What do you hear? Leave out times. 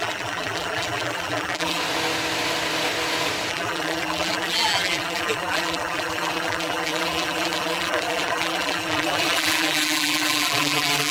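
Ninja personal blender running, blending a fruit-and-milk smoothie in its push-down cup.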